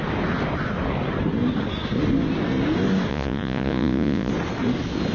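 Motocross bike engine heard on board, revving up and dropping back repeatedly, about once a second, as the throttle is worked at low speed.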